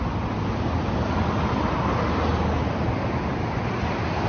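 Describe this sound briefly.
Honda CB1100RS's air-cooled inline-four idling steadily through a Moriwaki aftermarket exhaust. Passing traffic swells in and out a few times.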